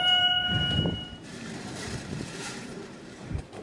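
A loud, steady, single-pitched tone lasting about a second and a half, followed by a steady rushing noise with a couple of sharp knocks near the end.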